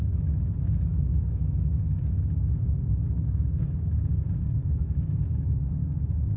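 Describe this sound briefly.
Steady, loud, deep rumble of an Airbus A350-900's Rolls-Royce Trent XWB engines at takeoff power, with runway rumble, heard from inside the passenger cabin during the takeoff run.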